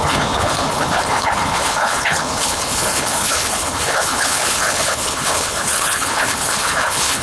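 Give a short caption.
Chinook puppies play-fighting, with many short puppy vocalisations and panting scattered throughout.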